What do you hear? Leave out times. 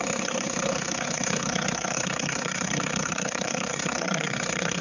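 Small engine of a scooter tow rig running steadily under load while towing a paraglider aloft, its pitch shifting slightly a few times.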